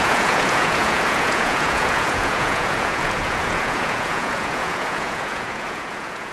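Concert hall audience applauding after the final chord of an orchestral overture, a dense even clapping that slowly dies away over the last couple of seconds.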